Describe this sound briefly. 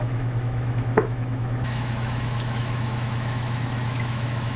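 KitchenAid Artisan stand mixer running with its wire whisk in the steel bowl.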